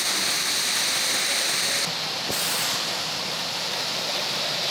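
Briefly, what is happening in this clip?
Märklin H0 model trains running on tinplate M-track: a steady rushing rumble of metal wheels rolling on the pressed-metal rails.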